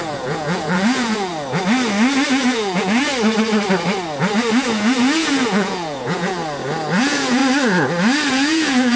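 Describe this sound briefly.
Two-stroke petrol chainsaw cutting through the branches of a felled tree.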